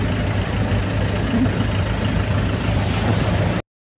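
Steady low engine and road rumble of a shared taxi, heard from inside its cabin while it drives. The sound cuts off suddenly just before the end.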